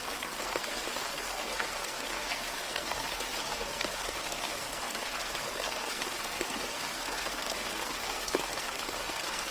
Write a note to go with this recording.
Sibley creek, spring 2009, .... with constant air traffic overhead